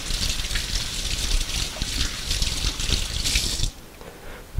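Water running from a kitchen tap into the sink, shut off abruptly near four seconds in.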